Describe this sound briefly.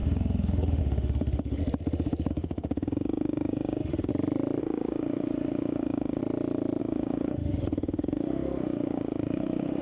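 Dirt bike engine running loud and close.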